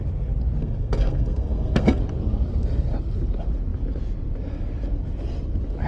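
Caloi Velox 29-inch bicycle being ridden over pavement: wind rumbles on the microphone and the tyres and frame rattle. Two sharp knocks come about one and two seconds in, and a short hiss near the end.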